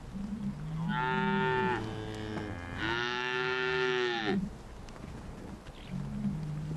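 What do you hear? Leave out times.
A herd of cattle mooing.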